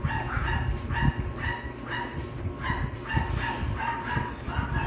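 A small dog barking or yipping over and over, about two short calls a second, over a low rumble.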